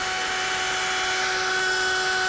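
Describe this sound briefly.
CNC router spindle milling aluminium plate with an end mill: a loud, steady high-pitched whine over a hiss.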